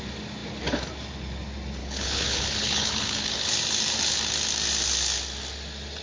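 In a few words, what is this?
machinery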